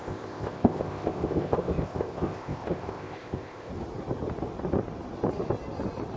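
Wind rushing and buffeting against the microphone at the open window of a moving car, with irregular gusty flutters.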